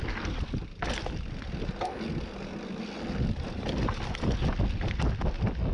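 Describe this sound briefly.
Wind buffeting the microphone of a camera on a mountain bike riding a dirt singletrack, with a dense run of knocks and rattles from the bike and its tyres over rough ground.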